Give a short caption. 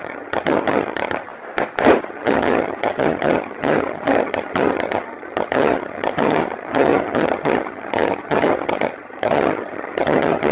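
Gold Dragon 'Chimera' firework cake (490 g, category F2) firing, starting suddenly.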